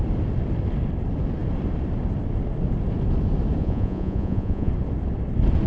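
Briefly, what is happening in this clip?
Steady rumble of wind buffeting the microphone of a selfie-stick action camera during a tandem paraglider flight.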